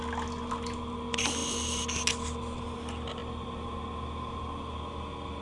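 Thin trickle of water running from a single-lever bathroom sink faucet into the basin, the weak flow of low water pressure even though the faucet is new. A louder hiss lasts about a second from around one and a half seconds in, over a steady background hum.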